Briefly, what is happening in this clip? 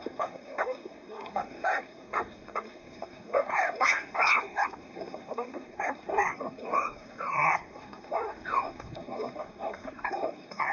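Newborn puppies squeaking and whimpering in short, quick, pitch-bending cries while they nurse at their mother's teats.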